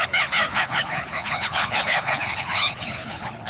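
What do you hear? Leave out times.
A flock of domestic geese honking without pause, many calls overlapping, as they crowd in to be hand-fed bread.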